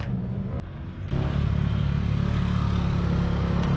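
A vehicle engine running, stepping up in loudness about a second in and then holding a steady note.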